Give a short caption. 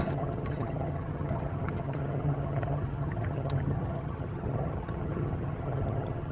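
Electric trolling motor on a canoe running steadily under way, a low even hum.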